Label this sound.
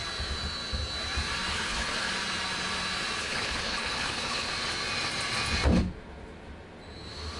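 drill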